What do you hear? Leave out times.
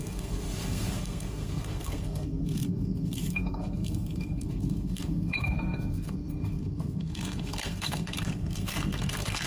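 Cutlery clinking and scraping on plates and glassware during a meal, with many separate sharp clicks. A bell-like ringing tone comes and goes several times.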